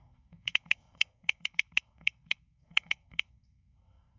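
Quick run of short, sharp taps on a smartphone's on-screen keyboard, about fourteen in under three seconds, as a search query is deleted key by key and retyped.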